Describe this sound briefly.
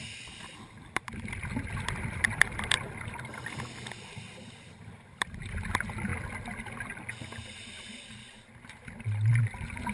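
Scuba diver's regulator breathing heard underwater.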